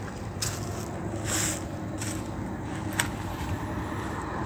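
Brief rustles and scrapes from moving about among shade netting and planks, with a sharp click about three seconds in, over a steady low hum.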